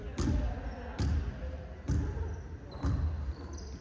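Basketballs bouncing on a hardwood court, about one sharp bounce a second, each echoing through the large hall.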